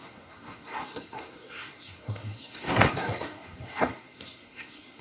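Kitchen knife cutting the wings off a raw chicken on a wooden cutting board: a few scattered knocks and cuts, the loudest about three seconds in and another about a second later.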